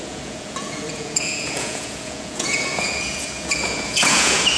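Badminton rally: rackets striking the shuttlecock several times, with shoes squeaking on the court mat, and a louder, harder hit about four seconds in as a player jumps to smash.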